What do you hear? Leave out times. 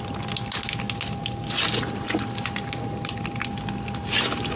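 Hands squishing, stretching and poking slime, some of it studded with foam beads: irregular sticky pops and crackles, a few of them sharp, over a faint steady hum.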